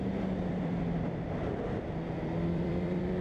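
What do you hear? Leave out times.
Suzuki Bandit's inline-four engine running under way at steady road speed, its pitch rising and falling gently through the bends.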